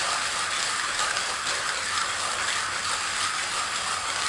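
Rosco hand coffee grinder being cranked, its cutter grinding coffee beans: a steady, rapid rattle, mostly high-pitched.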